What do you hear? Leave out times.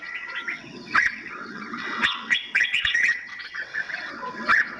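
Many small songbirds in an aviary chirping and calling over one another.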